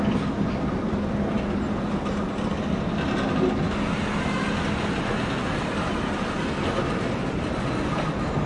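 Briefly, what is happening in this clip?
A rake of railway passenger coaches rolls slowly past, with short clicks from the wheels over the rail joints. Under it runs the steady low hum of the diesel shunter moving them, growing slightly louder through the passage.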